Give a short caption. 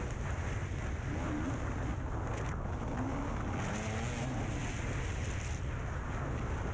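TM 300 two-stroke motocross bike engine under hard throttle, its pitch rising and falling over and over as the rider opens and closes the throttle and shifts through the gears on the track.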